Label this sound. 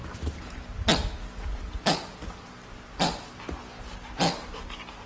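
dog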